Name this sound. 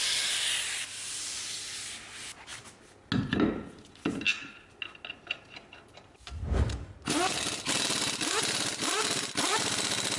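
wire brush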